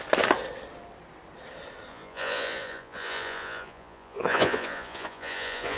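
Footsteps crunching on dry leaf litter and twigs, with clusters of crackles near the start and again about two-thirds of the way in, and the walker's breathing close to the microphone in between.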